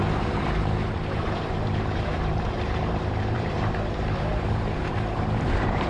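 A sailing catamaran's engines running steadily as it motors along: a low, even drone under a rush of wind and water.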